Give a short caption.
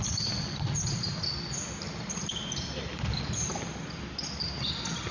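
A basketball being dribbled, thumping repeatedly on a hardwood gym floor, with sneakers squeaking briefly and often as players run the court.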